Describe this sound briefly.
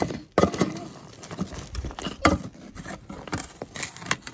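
A wooden spatula scraping and spreading ash over a metal pot lid sealed with dough: gritty scrapes in irregular strokes with sharp clicks and knocks against the lid. Heaping hot ash on the lid gives the rice heat from above as it steams.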